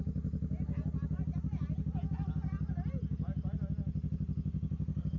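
Yamaha R3's parallel-twin engine idling steadily, with a rapid, even exhaust pulse and no revving.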